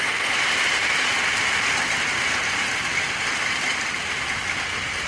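Rain falling steadily, an even hiss that fades a little toward the end.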